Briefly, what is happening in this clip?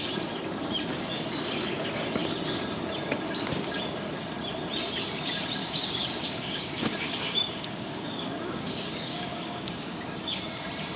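Small birds chirping in irregular bursts throughout, over a low steady background noise.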